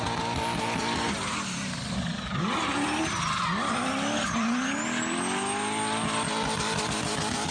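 Drift car's engine running at high revs while its rear tyres spin and screech in a smoky slide. The revs drop and climb back several times around the middle.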